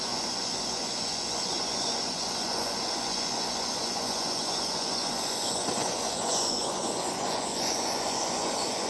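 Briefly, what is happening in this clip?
Blow torch burning with a steady hiss, its flame playing on a steel ball.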